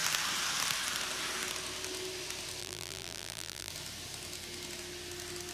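N-gauge KATO model train of the JR Shikoku N2000 series, five cars, running on curved track: the hiss of wheels rolling on the rails with a faint steady motor whine, fading as the train moves away.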